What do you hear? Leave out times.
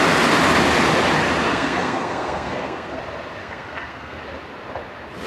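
Electric trains passing through a station at speed. The first rushes in gradually, runs past and fades away.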